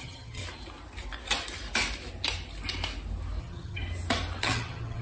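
A handful of separate light clicks and taps as the stainless-steel and plastic sections of a spin mop handle are handled and screwed together.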